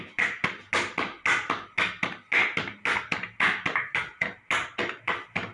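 Flatbread dough being slapped by hand to flatten and shape it, in a quick, even run of slaps, about four or five a second.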